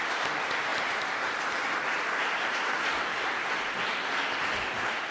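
Audience applauding steadily, with one sharper, louder clap just after it begins.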